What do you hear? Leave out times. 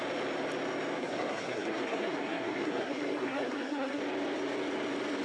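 A steady, unbroken mechanical din echoing around a large hall, with a low drone underneath and no distinct single event.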